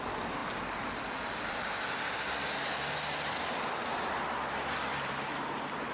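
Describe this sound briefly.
Car engine running as a vehicle passes along the road, with low engine tones that shift in pitch, over a steady loud rushing noise.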